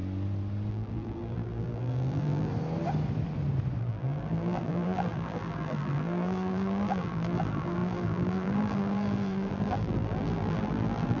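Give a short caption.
Turbocharged 1.8-litre Mazda BP four-cylinder engine of an Exocet track car, heard from the open cockpit, revving up and down repeatedly as the car is driven hard.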